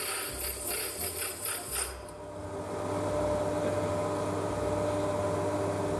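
Metal lathe taking a deep one-pass cut on a pulley blank, a dense metallic cutting noise with chips spraying off, which stops abruptly about two seconds in as the tool clears the work. The lathe's spindle and gearing then keep running with a steady hum and whine.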